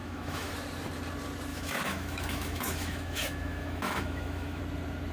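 Steady hum of aquarium equipment, air pumps and filters running, broken by four short knocks or bumps between about one and a half and four seconds in.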